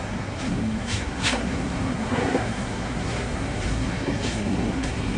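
Steady road-traffic rumble with an engine hum from vehicles on the road, and faint sharp ticks every half second to a second.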